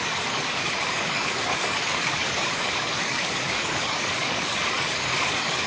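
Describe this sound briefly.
Hailstorm: a dense, steady hiss of hailstones and rain pelting the ground.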